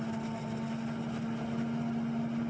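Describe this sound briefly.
Diesel engines of farm machinery at work chopping corn silage: a Claas Jaguar 880 forage harvester and the tractors and tipper truck hauling for it, running steadily.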